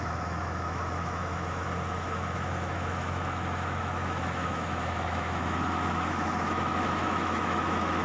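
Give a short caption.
Tractor-driven wheat thresher running under load, powered by an NH Dabung 85 tractor.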